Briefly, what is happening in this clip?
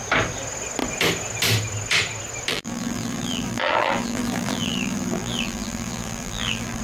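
Hammer striking nails into the wooden slats of a cupboard frame.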